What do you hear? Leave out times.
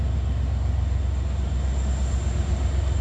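Union Pacific diesel freight locomotives running with a steady low rumble as the train rolls slowly past.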